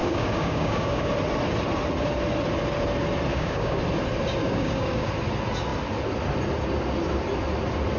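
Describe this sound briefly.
Osaka Metro 24 series train with Hitachi IGBT inverter drive running between stations, heard from inside the car: a steady rumble of wheels on rail.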